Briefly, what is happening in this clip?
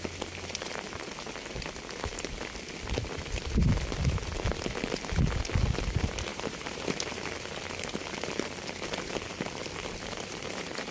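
Steady rain, with a dense patter of individual raindrops hitting a surface.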